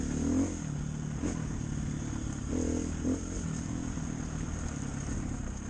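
Dirt bike engine running as the bike is ridden along a trail, the throttle opening in a short rising rev just before a second in and again around three seconds in.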